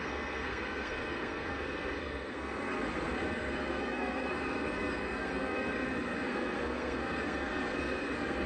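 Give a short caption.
Boeing 747SP taxiing close by, its jet engines running at taxi power with a steady whine of several held tones over the rush of the exhaust.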